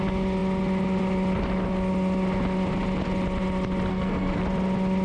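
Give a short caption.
Mirocopter SCH-2A coaxial ultralight helicopter in cruise flight, heard from on board: engine and rotors running at a constant pitch, a loud, even drone that does not change.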